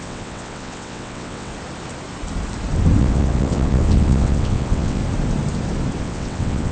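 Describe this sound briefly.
Steady heavy rain with thunder.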